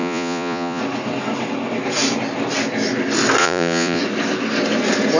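Steady kitchen room hum with a few light clicks and one sharp knock a little past halfway, as the baking tray of cookies is handled on the way to the oven.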